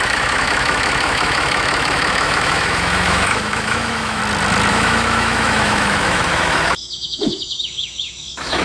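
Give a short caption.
Engine running with a fast, even beat.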